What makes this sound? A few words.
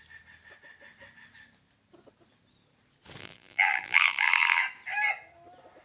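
rooster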